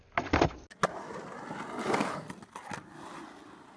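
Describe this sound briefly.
Skateboard wheels rolling and carving on a concrete bowl, with a series of sharp clacks and thuds as the board hits the concrete and coping.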